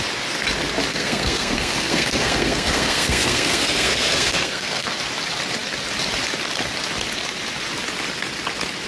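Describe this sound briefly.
Rain falling steadily on wet leaf litter and a rain jacket, with scattered sharp drop ticks.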